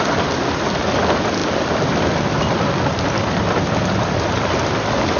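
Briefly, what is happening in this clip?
Hard rain falling steadily on garden foliage and lawn: an even hiss, with many sharp individual drop hits.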